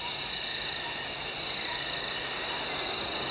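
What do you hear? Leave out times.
Tropical rainforest insect chorus.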